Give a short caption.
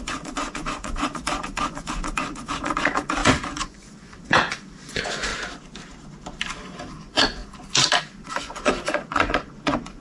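Screwdriver turning out the screws of a desktop CPU heatsink, a quick run of fine clicks and scraping.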